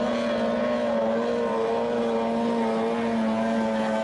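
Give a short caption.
Outboard engines of 30 hp tunnel-hull racing boats running flat out: a loud, steady engine whine whose pitch wavers rapidly up and down.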